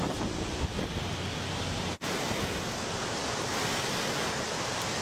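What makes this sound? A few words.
noise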